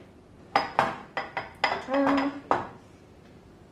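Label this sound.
spoon on bowl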